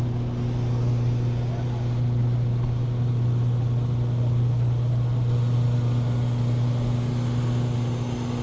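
A steady, loud low mechanical hum like a small engine running at constant speed, with a higher tone in it that cuts out near the end.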